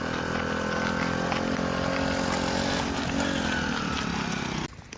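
A motor vehicle's engine running steadily close by, dipping slightly in pitch about three seconds in, then cutting off abruptly near the end.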